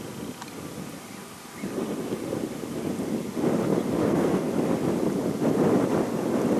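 Wind gusting over a camcorder microphone fitted with a furry windjammer: a muffled rush that builds about one and a half seconds in, holds, and eases near the end.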